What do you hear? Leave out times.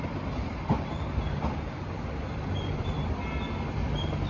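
Train wheels rolling on track with a steady low rumble, a few sharp clicks over rail joints and short, high wheel squeals.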